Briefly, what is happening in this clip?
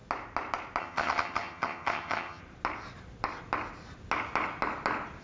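Chalk writing on a blackboard: irregular clusters of sharp taps as each symbol is struck.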